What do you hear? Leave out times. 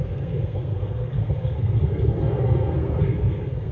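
A low, steady rumble that slowly fades over the stretch.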